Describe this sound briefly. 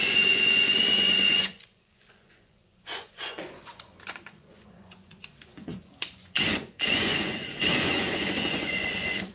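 Cordless drill boring into a metal block-off plate clamped in a bench vise, enlarging a pilot hole to 21/64 inch ahead of tapping it for a pipe fitting.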